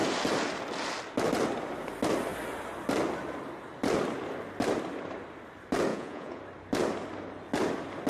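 Aerial fireworks in a continuous display: about ten bangs of shells bursting, roughly one a second, each fading out before the next one goes off.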